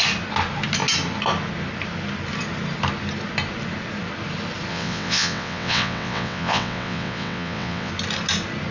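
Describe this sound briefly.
Snow Peak Home & Camp Burner, a folding cassette gas stove, being handled: scattered metal clicks, clinks and knocks as its parts are taken out and its legs and pot supports are swung open and snapped into place.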